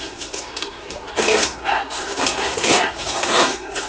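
Noodles being slurped from bowls of soup, in several noisy bursts, the loudest about one and a half seconds in and near three seconds.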